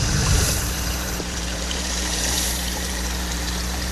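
Small stream of shallow running water trickling steadily, with a brief louder rustle about half a second in.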